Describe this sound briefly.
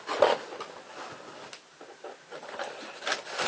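Cardboard shipping box being handled and tipped.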